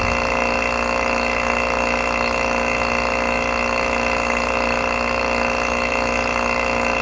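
J/B two-stage vacuum pump running steadily under deep vacuum, pulled down to about 20 microns: an even, unchanging motor hum.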